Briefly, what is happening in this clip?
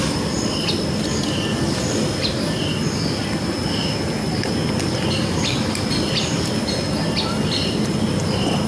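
Outdoor ambience.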